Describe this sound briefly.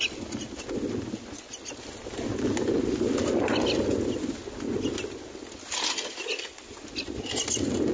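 Myna chicks shifting and fluttering in a nest of dry grass.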